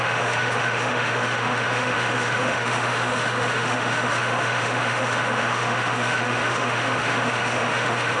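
Metal lathe running steadily with a constant hum and a high whine from its drive, while a hand-ground cutting tool faces the end of a hot-rolled steel bar.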